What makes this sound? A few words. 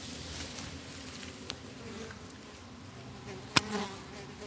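insect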